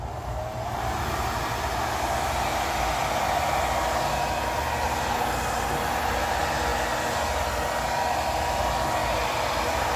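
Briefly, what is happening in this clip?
Handheld hair dryer running steadily with a faint whine in its rush of air, blowing wet acrylic paint outward across a canvas.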